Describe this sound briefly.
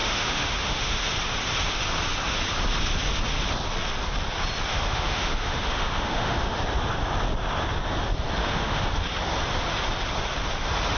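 Steady rushing of airflow over the microphone of a camera carried aboard a Sky Climber model plane in flight.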